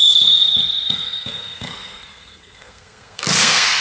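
Referee's whistle blown in one long steady note to signal the serve, fading out over about three seconds. Under it a volleyball is bounced on the court floor at an even pace. About three seconds in comes a sharp loud hit as the ball is served.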